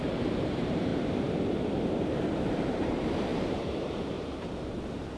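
Ocean surf breaking and washing up the beach in a steady rush, with wind rumbling on the microphone. The rush eases off slightly near the end.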